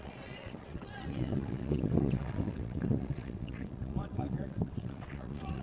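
Wind buffeting the microphone in uneven low rumbles, with faint distant voices calling now and then.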